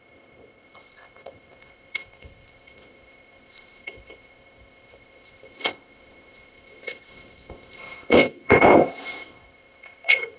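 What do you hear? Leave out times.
Small clicks and metal scrapes of a Robertson No. 2 screwdriver working the terminal screws of a GFCI outlet, and of the wires being worked free.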